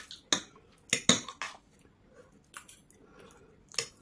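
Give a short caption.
A metal fork clicking and scraping against a serving tray while forking up instant noodles, with chewing between.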